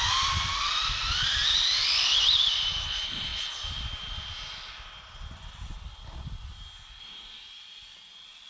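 Arrma Limitless RC car's brushless electric motor on 6S at full throttle in a speed run: a whine that climbs steeply for about two and a half seconds, then holds a steady high pitch that slowly fades as the car runs away at top speed. An uneven low rumble runs under it for the first several seconds.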